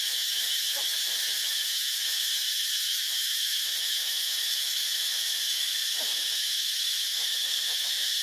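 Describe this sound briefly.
Steady, high-pitched drone of a forest insect chorus that does not change in pitch or loudness.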